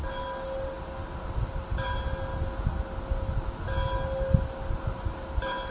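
A bell tolling slowly, struck about every two seconds with each ring held until the next, over a steady low rumble.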